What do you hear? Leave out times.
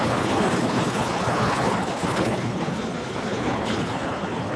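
City street traffic: a steady wash of passing cars.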